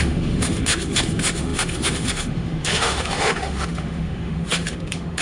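Steel pointing trowel scooping a wet, stony sand-and-cement mix from a plastic bucket and pressing it into a flower pot: repeated gritty scrapes and clicks, with a longer scrape about three seconds in.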